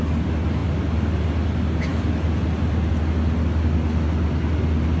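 Cabin noise of a passenger jet in flight: a steady, unbroken drone with a strong low hum.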